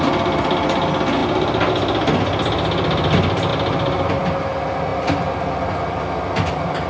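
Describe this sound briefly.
Hotpoint TVM570 tumble dryer running.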